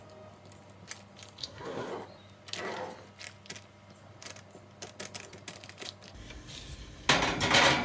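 Spatula scraping and pressing banana bread batter into a parchment-paper-lined metal loaf pan, with faint clicks and paper rustles. Near the end, a louder clatter and scrape as the loaf pan is slid onto the oven's wire rack.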